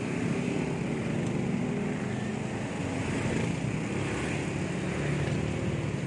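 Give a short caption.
Motorcycle and scooter engines running steadily in dense stop-and-go traffic: a continuous low engine drone over road noise.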